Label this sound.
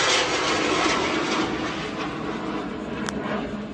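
rocket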